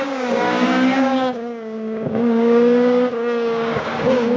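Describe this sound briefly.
Historic rally car engine at full throttle on a tarmac stage.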